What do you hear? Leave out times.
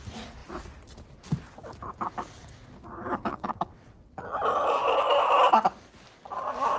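Hens clucking softly.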